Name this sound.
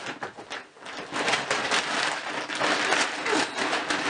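bag rustling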